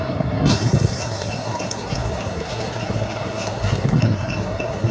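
Steady electrical hum, then a couple of low thumps with a hiss about two-thirds of a second in, followed by a clamp meter beeping rapidly, about four short high beeps a second: the meter's overload alarm, driven past its range by the current from a 50 V transformer into a 12 V lead-acid battery.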